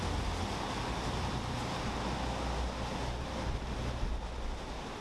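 A sport-fishing charter boat running under power: a steady low engine rumble under the rushing, churning water of its wake.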